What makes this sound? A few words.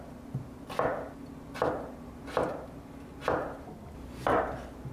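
knock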